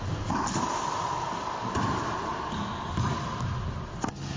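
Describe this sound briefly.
Racquetball rally: repeated sharp smacks of racquet on ball and ball off the walls, each ringing out in the enclosed court.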